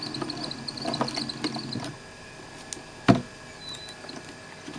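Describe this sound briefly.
Pfaff 230 sewing machine running slowly on a home-built motor drive, stitching back and forth through six layers of vinyl with heavy polyester thread to lock the stitch. A faint steady motor hum comes in two stretches with a pause between, and several sharp clicks come from the needle and mechanism, which the owner traces to the needle hitting the presser foot when sewing in reverse.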